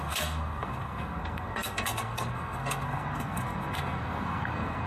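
Clicks and knocks of an electric grill's pedestal-stand parts being pushed together by hand: one sharp click about half a second in, then a quick run of clicks around two seconds in and a few fainter ticks after.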